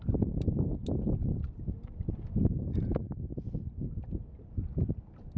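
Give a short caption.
Gusty wind buffeting the microphone over water noise around a small open boat.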